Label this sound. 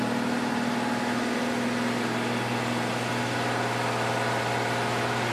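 truck engine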